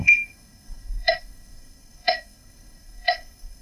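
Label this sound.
metronome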